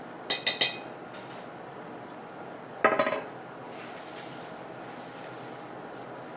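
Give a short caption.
Tableware clinking: small ceramic bowls and a fork knocked against a dinner plate.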